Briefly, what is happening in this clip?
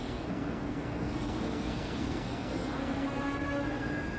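Korail RDC Mugunghwa diesel railcar train pulling in with brakes and wheels squealing.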